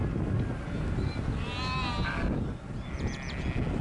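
A sheep bleats about two seconds in, followed shortly by another higher call, over a steady low rumble of noise.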